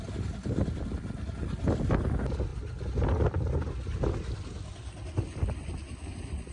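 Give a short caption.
Wind buffeting the microphone in irregular gusts over a steady low rumble of a boat out on the water.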